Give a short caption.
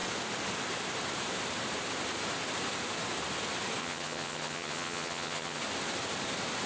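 Waterfall cascading over rocks: a steady, unbroken rush of falling white water.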